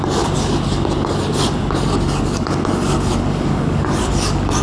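Chalk writing on a chalkboard: scratchy strokes with several sharp ticks as the chalk strikes the board to form letters. A steady low hum runs underneath.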